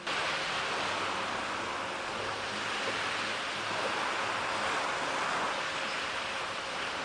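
Sea waves washing in: a steady rushing that swells and eases, starting abruptly just after the start and cut off near the end.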